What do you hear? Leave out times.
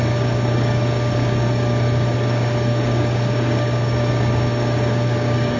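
GE gas dryer running with a steady motor and blower hum.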